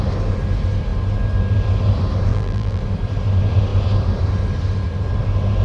Wind farm: a rotating humming generator in the green environment, cycles of birds, weather, distance; audio stream, Bernau bei Berlin, Germany - Pure rotating air
Sounds of a wind generator - one in a farm of around 25 towers - in the flat Brandenburg countryside north of Berlin. A surprising amount of wildlife seems to be able to co-exist with the humming physical presence of these huge towers, especially a good variety of small birds whose habitat is open fields and patchy woodland, such as sky and wood larks. There are many deer. An audio stream was set up for 3 days, with mics hidden in a low bush near a hunting hide at the edge of the trees, to listen to this combination of green tech and nature. It is an 'anthropophone' (term courtesy Udo Noll) - to hear places where problematic interactions between the human and the natural are audible. Given the ever increasing demands for clean energy this rotating humming mix is likely to be the dominant sonic future in rural areas.
The generators follow the rise and fall of wind speeds and the changes of direction. Sometimes they are becalmed.
23 March 2021, 04:28